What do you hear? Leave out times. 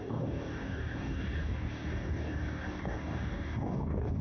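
Motorcycle engine running steadily at riding speed, heard from the rider's seat, with a constant low rumble under it.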